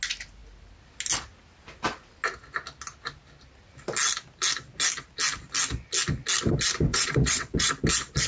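Ratchet wrench being swung back and forth on a fastener: a few scattered clicks, then from about four seconds in a quickening run of short ratcheting strokes, about three a second.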